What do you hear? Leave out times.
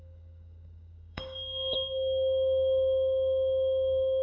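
528 Hz tuning fork ringing with a pure, steady tone that slowly fades.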